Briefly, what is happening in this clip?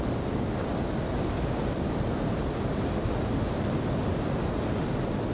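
Loud, steady rush of the South Fork Merced River in flood, its whitewater pouring through the rocks.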